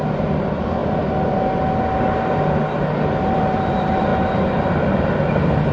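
A freight train hauled by an electric locomotive approaching: a steady rumble that grows louder, with a steady whine above it.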